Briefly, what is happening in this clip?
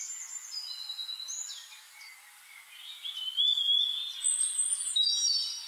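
Several songbirds singing and chirping.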